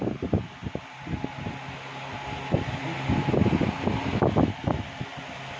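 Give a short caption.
A cardboard shipping box being slit open and handled: irregular scraping, tapping and rustling of the cardboard flaps and packing. Under it an electric standing fan hums steadily.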